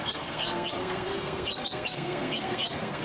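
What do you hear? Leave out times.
Bulbul nestlings cheeping at the nest as they are fed.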